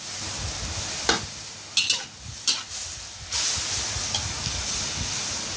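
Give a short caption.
Minced pork sizzling in a steel wok as a metal spatula stirs it, the spatula scraping the pan and knocking against it sharply several times.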